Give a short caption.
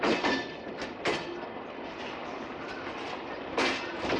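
Silkcity Express passenger coaches rolling slowly over rail joints and points during shunting: the wheels clack loudly at uneven intervals over a steady rumble, with a faint wheel squeal. The sound grows slightly louder as the train draws closer.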